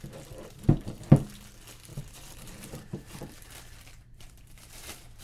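Plastic packing wrap crinkling as a wall charger and its cable are pulled out of it by hand, with two short knocks a little after half a second in.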